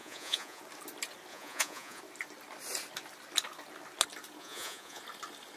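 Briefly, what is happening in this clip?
Steady sound of water, with irregular sharp clicks and knocks scattered throughout.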